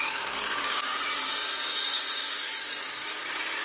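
Table saw blade cutting through plywood: loud, even cutting noise with a high steady tone over it, starting abruptly about a third of half a second in and stopping sharply near the end.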